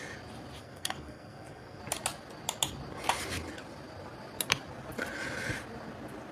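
Sparse, irregular light keyboard clicks, some in quick pairs, over quiet room tone, with a brief soft hiss a little before five and a half seconds in.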